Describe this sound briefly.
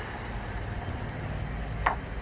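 Steady low rumble of outdoor city background noise.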